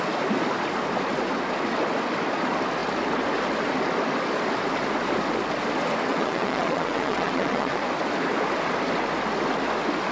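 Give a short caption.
Steady rush of a shallow mountain river running over rocks.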